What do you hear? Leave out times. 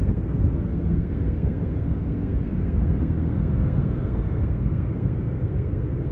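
Steady low rumble of riding a Honda PCX 160 scooter through traffic: wind on the microphone mixed with the scooter's engine and the surrounding vehicles.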